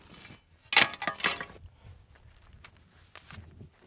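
A shovel blade scraping and crunching into crusty red sand, one loud gritty scrape about a second in lasting under a second, then only faint small ticks.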